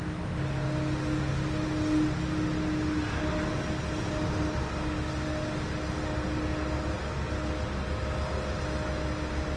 Midnight construction noise, Istanbul
construction noise out my window at midnight